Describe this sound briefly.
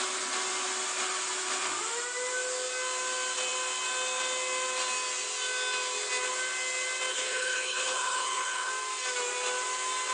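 Drill Master electric hand planer shaving a weathered oak pallet board.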